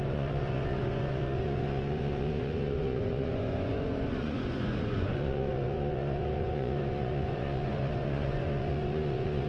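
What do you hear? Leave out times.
Dirt late model race car engine at racing speed, heard on board from under the car.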